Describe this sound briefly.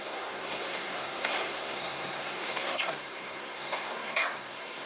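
New front wheel hub bearing being fitted onto the steering knuckle.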